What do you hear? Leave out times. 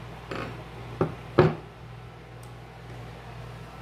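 A metal chainsaw combination wrench (scrench) handled and knocked against a hard tabletop: four sharp metallic knocks and clinks.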